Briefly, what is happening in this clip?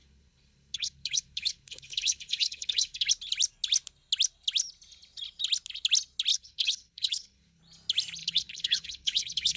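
Bar-winged prinia (ciblek) singing.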